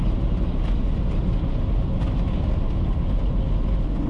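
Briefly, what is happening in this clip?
Semi truck's diesel engine running steadily while driving, a constant drone.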